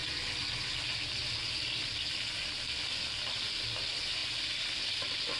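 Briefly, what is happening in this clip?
Hot oil sizzling steadily as whole climbing perch (koi fish) fry in a pan.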